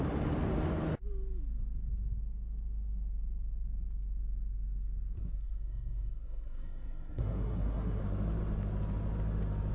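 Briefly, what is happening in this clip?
Nissan Pathfinder R51's engine running at low, steady revs as the SUV crawls off-road. The sound changes abruptly several times between stretches. A faint steady whine is heard in the later stretches.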